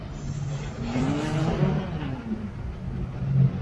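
Road traffic on a wet street: a motor vehicle passes, its tyre hiss on the wet asphalt swelling and fading between about one and two and a half seconds in, over a steady low engine hum.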